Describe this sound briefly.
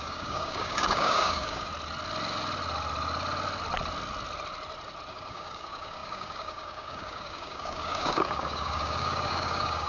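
Honda NC700X motorcycle's parallel-twin engine running at low revs.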